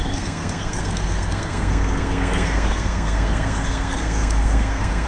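Outdoor ambience: a strong, uneven low rumble with a steady low hum underneath, and faint short high chirps now and then.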